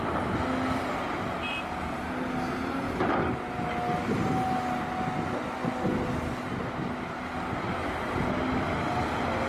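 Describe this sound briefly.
Caterpillar 320D hydraulic excavator working: its diesel engine and hydraulics run steadily as the bucket digs and lifts soil and rock. A few sharp clanks come through.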